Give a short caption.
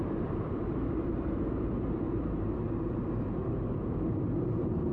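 Steady rumble of a moving road vehicle heard from inside its cabin: engine and tyre noise.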